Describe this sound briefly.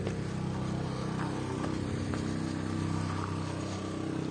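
A motor vehicle engine running with a steady low hum that wavers slightly in pitch.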